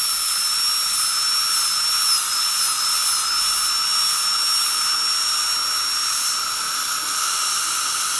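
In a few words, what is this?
dental drill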